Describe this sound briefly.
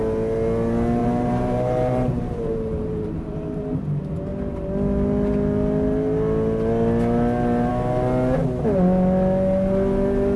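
2013 Scion FR-S's flat-four engine at full throttle on a race track, heard from inside the cabin. It holds a high, slowly rising pitch.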